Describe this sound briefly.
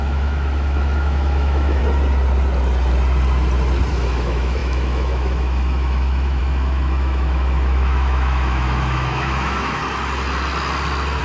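Massey Ferguson tractor's diesel engine running under load with a deep, steady rumble as the front loader lifts and carries hay bales.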